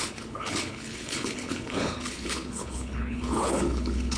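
Irregular rustling, crinkling and scraping from a leather handbag being lifted and handled, with the clear plastic wrap still on its strap.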